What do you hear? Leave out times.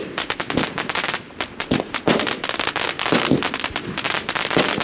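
Consumer firework cakes firing shot after shot.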